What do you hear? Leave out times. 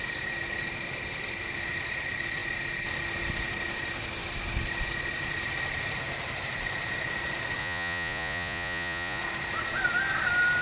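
Crickets chirping at night, faint.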